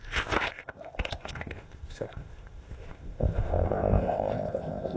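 Water splashing against a camera held at the lake surface, then, from about three and a half seconds in, the muffled rush and bubbling of water with the camera submerged.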